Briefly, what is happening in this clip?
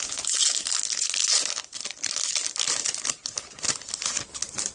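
A Pokémon booster pack's foil wrapper being torn open and crinkled by hand.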